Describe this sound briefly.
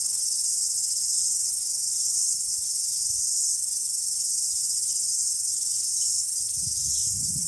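A steady, high-pitched insect chorus, like crickets chirring, with low rumbles coming and going underneath.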